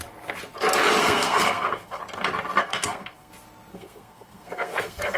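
Small Phillips screwdriver scraping and clicking against the screws and metal connector shield inside an iPhone as the screws are backed out. There is a dense stretch of scraping in the first half and runs of small clicks later on.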